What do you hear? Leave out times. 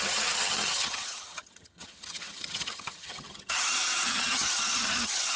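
Makita MUC101D 18V cordless handy chainsaw cutting branches, its motor and chain running with a high whine.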